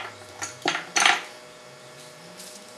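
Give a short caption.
Light clatter of kitchen things handled on a countertop.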